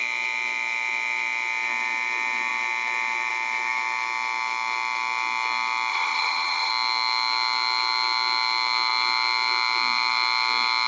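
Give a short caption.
Mini solid-state Tesla coil kit powered on, giving off a steady high-pitched electrical buzz made of several fixed tones.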